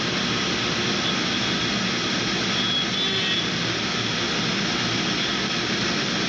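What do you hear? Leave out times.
Kress router spindle on a desktop CNC mill running steadily, its endmill cutting 60 mm × 20 mm aluminium extrusion: an even machining noise with a steady whine over it.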